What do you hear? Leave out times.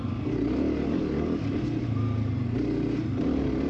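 Honda CRF250F dirt bike's four-stroke single-cylinder engine running on the trail, pitch rising and falling with the throttle.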